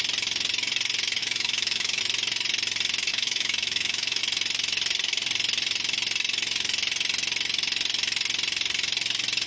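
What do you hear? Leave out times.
Tow boat's engine running steadily at speed, with a steady hiss over it.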